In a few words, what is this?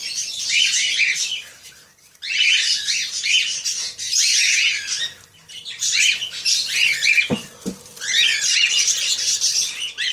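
bird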